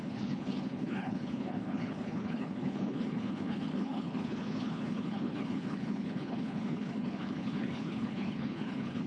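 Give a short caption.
V8 dirt-track stock car engines running slowly in a steady low rumble.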